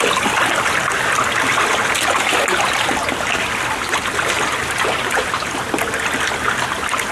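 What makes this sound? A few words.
ambient noise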